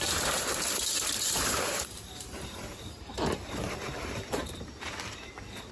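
Coarse salt sprinkled by hand over cut napa cabbage in a stainless steel bowl, salting it for kimchi: a crackling patter of grains for about two seconds. Then a single thump as the bowl is moved and set down on the wooden table, followed by a few light knocks.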